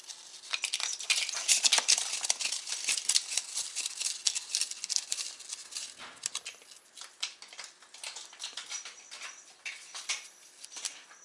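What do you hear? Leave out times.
A cat biting and scraping at a thin piece of styrofoam on concrete.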